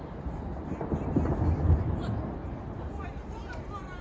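Low, rough rumble of ice calving from the Hubbard Glacier's face into the sea, swelling to its loudest about two seconds in and then easing off.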